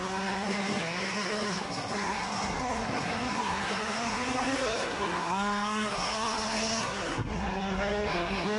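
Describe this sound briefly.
Several large-scale RC Formula 1 race cars lapping the track together, their engines overlapping and repeatedly rising and falling in pitch as they accelerate and slow.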